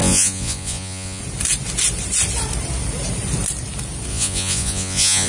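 An onion being cut with a blade: a few short, crisp cuts at uneven intervals, with a faint low hum underneath.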